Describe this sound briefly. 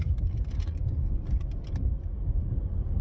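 Steady low road and engine rumble inside a moving car's cabin.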